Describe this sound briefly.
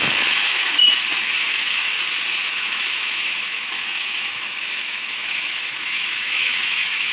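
Semolina (suji chilla) batter sizzling on a hot, oiled iron tawa as it is ladled on and spread.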